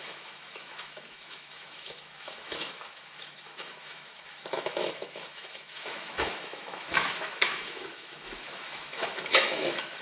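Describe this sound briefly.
Irregular rustling and crinkling as a textile motorcycle jacket is handled and turned over. Scattered clicks run through it.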